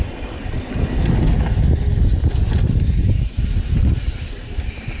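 Mountain bike riding downhill on a dirt singletrack: wind buffeting the bike-mounted camera's microphone over tyre rumble, with occasional light clicks and rattles from the bike.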